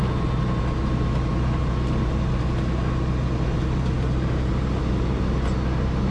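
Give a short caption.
A truck's engine droning steadily with road noise, heard from inside the cab while driving at highway speed.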